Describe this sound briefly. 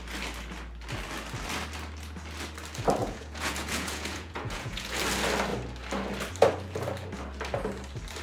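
A thin clear plastic bag crinkling and rustling in irregular bursts as a rifle is slid out of it and the bag is pulled away.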